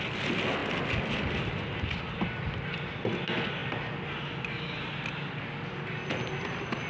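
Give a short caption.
Plastic bag wrapping crinkling as a cardboard parcel is pulled out and handled on a tabletop, with scattered taps and knocks of the box being moved and set down, over a steady low hum.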